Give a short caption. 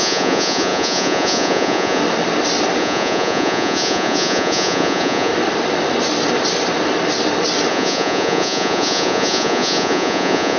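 Spray booth extraction fan running steadily, with repeated short hissing bursts from an aerosol can of Tamiya Surface Primer, often several in quick succession.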